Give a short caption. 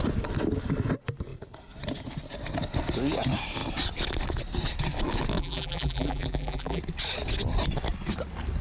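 Jobsite background on a drywall job: many sharp knocks and clatters over a steady low rumble, with a few short, indistinct voices.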